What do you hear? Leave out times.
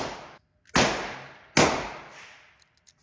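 Ten gunshots on an indoor shooting range, fired at uneven intervals.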